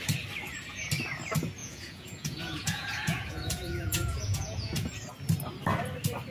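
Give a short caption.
Irregular sharp knocks of garlic being crushed with a stone pestle and chicken being cut on a boti blade, with small birds chirping faintly.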